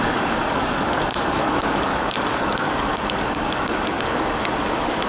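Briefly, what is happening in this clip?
Steady low outdoor hiss during a heavy wet snowfall.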